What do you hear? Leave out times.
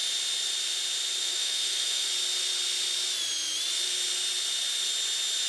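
Cordless drill running steadily at speed, spinning a workpiece in its chuck while it is polished with steel wool.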